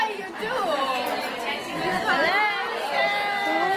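Chatter: several voices talking over one another around a dining table, with no words clear. Near the end one voice holds a long, steady vowel.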